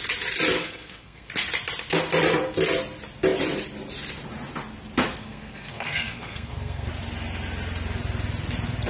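Metal tools being handled on a workbench, clinking and clattering in a run of sharp knocks for about six seconds. About six and a half seconds in, a steady low hum starts.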